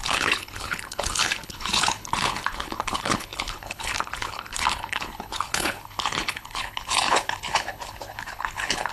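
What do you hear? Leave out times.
German Shepherd chewing and crunching a raw meal of meat and bone, heard close up.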